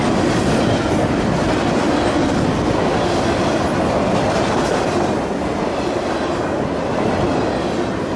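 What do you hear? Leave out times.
Freight train cars rolling past, wheels clacking over the rail joints, with a few faint, brief high wheel squeals.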